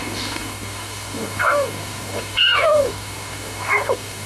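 Lion cubs mewing: three short, high, cat-like calls about a second apart, each sliding down in pitch, the middle one loudest.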